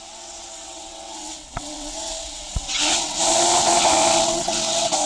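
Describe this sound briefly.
A BMW E30 3 Series rally car at full throttle, its engine note climbing, breaking off and climbing again as it runs up to a hairpin.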